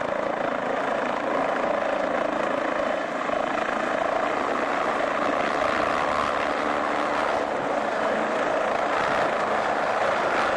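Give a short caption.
Light helicopter hovering low overhead, its engine and rotor noise loud and steady.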